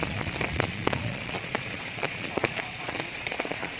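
Steady rain falling, with irregular drops tapping sharply close by several times a second.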